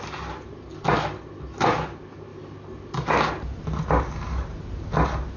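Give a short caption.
Large kitchen knife chopping onion on a bamboo cutting board.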